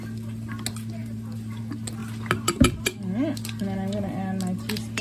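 Sharp clicks and taps of a plastic measuring spoon and a bottle cap against a glass jar while lemon juice is measured in, loudest about halfway through, over a steady low hum. A brief wordless voice sound comes just after the loudest clicks.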